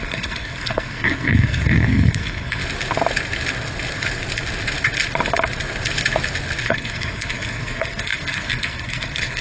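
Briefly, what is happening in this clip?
Underwater ambience picked up by a GoPro in its housing on a freediver's mask.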